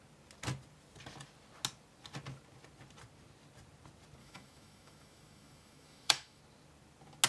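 Plastic retaining clips of a laptop's bottom cover snapping loose one after another as the base is lifted off the palm rest: a handful of sharp, irregularly spaced clicks, the loudest two near the end.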